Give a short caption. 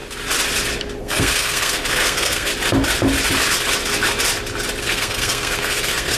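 Aluminum foil crinkling and rustling as a sheet of it is pressed and crimped down over a pan, in irregular crackling stretches broken by brief pauses.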